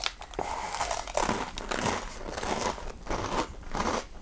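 A person biting into and chewing a crispy garlic-and-parsley bruschetta bite, a light garlic-bread snack: a run of irregular dry crunches.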